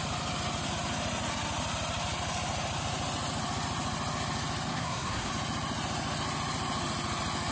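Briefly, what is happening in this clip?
Two-wheel hand tractor, modified as a brush mower, running steadily as it clears undergrowth and leaf litter.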